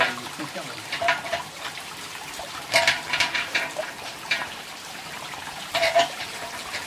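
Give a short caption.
Water trickling steadily, broken by about five short bursts of metallic clinking and rattling as a chain is handled on the lid of a large metal distillation pot.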